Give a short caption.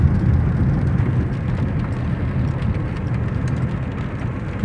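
Car engine and tyre noise on a wet road, heard from inside the cabin.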